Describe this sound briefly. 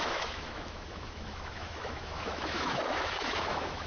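Ocean surf.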